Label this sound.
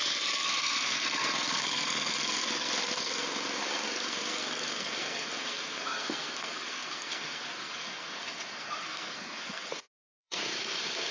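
ambience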